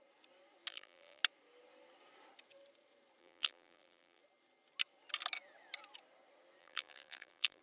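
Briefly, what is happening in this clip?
Small wooden clamp parts and metal T-bolts being handled, picked up and set down on a plywood workbench.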